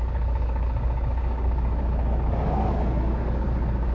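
Heavy truck's engine running with a steady low drone and a faint steady whine above it.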